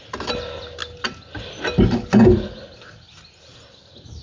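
Clinks and knocks of metal engine parts and tools being handled, one of them ringing briefly, with a heavier clunk about one and a half seconds in.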